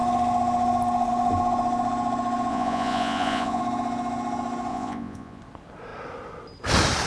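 Drill press motor running with a steady whine while boring small 2 mm holes, with a brief cutting hiss about three seconds in. The motor shuts off about five seconds in and spins down. Near the end comes a short, loud rushing noise.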